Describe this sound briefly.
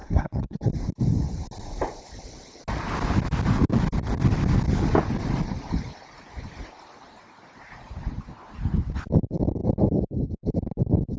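Strong wind buffeting the microphone.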